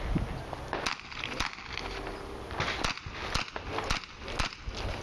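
Six handgun shots: a pair about half a second apart, then after a pause of about a second and a half, four more at an even pace of about two a second.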